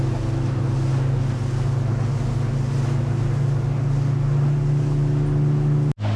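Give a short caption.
Motorboat engine running under way, a loud steady drone that creeps slightly higher in pitch, with wind and water rushing past.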